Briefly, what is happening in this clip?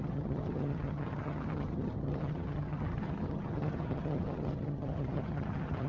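Freefall wind buffeting a skydiver's camera microphone: a loud, steady rush, heaviest in the low range.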